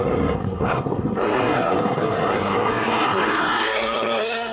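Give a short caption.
Ford Mustang Shelby GT350R's 5.2-litre flat-plane-crank V8 accelerating past at highway speed.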